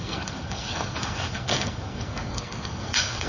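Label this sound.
boti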